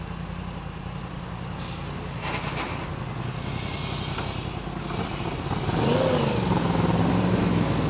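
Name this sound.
motorcycle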